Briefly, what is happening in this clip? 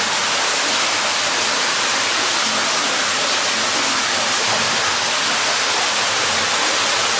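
Steady, even rush of falling water from an underground waterfall inside a limestone cave.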